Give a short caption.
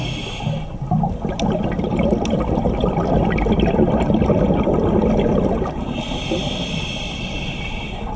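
Scuba diver breathing through a regulator underwater.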